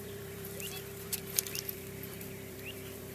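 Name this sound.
ambience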